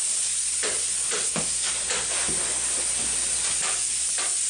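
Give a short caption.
Steady high hiss of insulation being sprayed from a hose and spray gun into a wall cavity behind netting, with a run of fast, irregular clicks throughout.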